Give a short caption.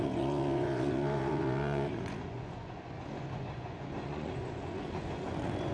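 Kawasaki KLX110 pit bike's small four-stroke single engine running on a dirt track, its pitch climbing and dropping again and again as the rider revs it and backs off through corners and jumps.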